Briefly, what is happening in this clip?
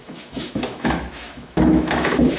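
Japanese-style pull saw cutting the pins of a half-blind dovetail in a hardwood drawer front.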